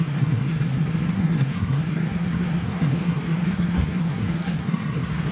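Steady rumbling hum of an airliner cabin's air-handling system running while the plane is parked, with a faint thin whine above it and one soft low thud about three quarters of the way through.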